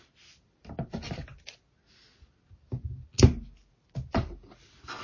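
Yarn and a crocheted piece being handled: short scraping, rustling rubs, with a sharp click from a pair of scissors just under three and a half seconds in, the loudest sound.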